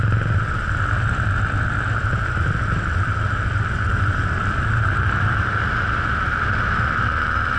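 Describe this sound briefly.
Paramotor engine and propeller running steadily in flight, a constant loud drone.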